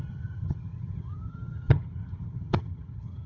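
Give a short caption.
Aerial fireworks.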